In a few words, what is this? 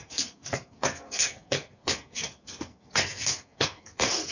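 hand slaps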